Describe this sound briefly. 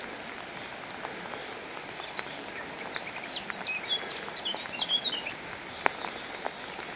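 Small songbirds chirping and singing in the trees in short, repeated phrases, over a steady hiss of light rain.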